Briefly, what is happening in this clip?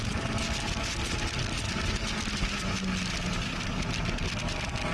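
Open-top car at speed on a racing circuit, heard from inside the cockpit: the engine runs steadily under load over constant wind and road noise.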